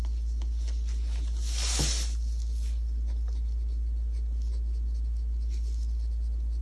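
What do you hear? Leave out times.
Graphite pencil scratching across sketchbook paper in soft shading strokes.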